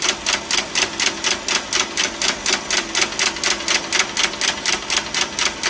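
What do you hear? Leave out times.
Film projector running.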